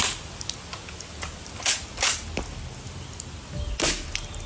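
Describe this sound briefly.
Shots from an APS APM50 CO2-powered bolt-action airsoft sniper rifle.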